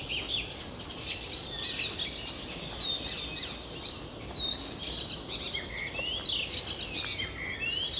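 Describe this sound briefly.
Many songbirds singing and chirping over one another in a busy chorus of high whistles and trills.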